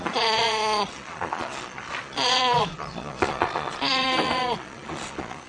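A Saanen buck goat sick with pneumonia gives a short, strained bleat three times, about every second and a half. This noise made with its breathing is the laboured breathing typical of goat pneumonia.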